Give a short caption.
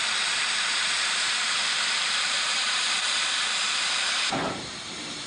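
Norfolk & Western 611, a J-class 4-8-4 steam locomotive, blowing off steam from the top of its boiler.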